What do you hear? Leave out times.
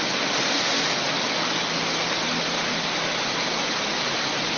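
Water from dozens of fountain jets spraying up and splashing back into the pool: a steady, even rushing hiss.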